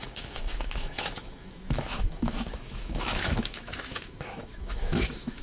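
Cardboard boxes being handled and moved on a table: scraping and rustling with a few light knocks.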